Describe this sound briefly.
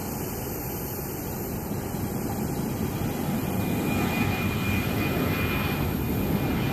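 Boeing 737-700's CFM56-7B turbofan engines at takeoff thrust.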